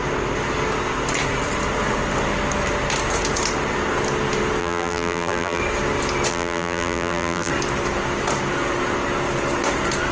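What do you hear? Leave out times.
A dozen or so scattered light clicks and taps from handling a small cardboard box, over a steady background hum.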